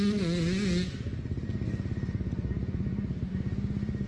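Enduro motorcycle engine revving hard up close, its pitch rising and falling with the throttle. About a second in it drops to a duller, steadier engine note.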